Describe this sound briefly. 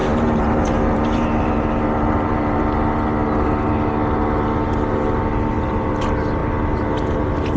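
A boat motor running steadily: a held hum made of several steady tones over low wind and water noise, with a few faint clicks.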